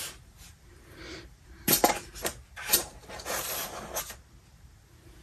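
Hard plastic parts of an LK150 knitting machine being handled: a run of short scrapes and clicks as a yellow plastic strip is lifted out, the loudest near the middle, stopping about four seconds in.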